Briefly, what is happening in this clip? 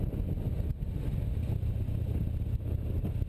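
Touring motorcycle running at road speed on a winding road, engine note over a steady rush of wind noise.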